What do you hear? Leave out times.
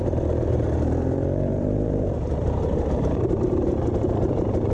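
Dirt bike engine heard close up from the rider's own bike, revving up and down over and over as it is ridden along a rough hillside track; the revving settles to a steadier note in the later part.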